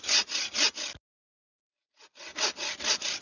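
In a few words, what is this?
bow saw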